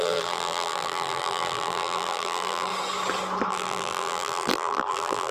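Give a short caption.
Huina RC dump truck's small electric drive motor and gears whining as it drives over dirt, the whine switching on and off in short bursts of throttle, with small ticks and crunches from the wheels.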